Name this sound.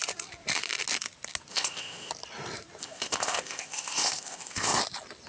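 chewing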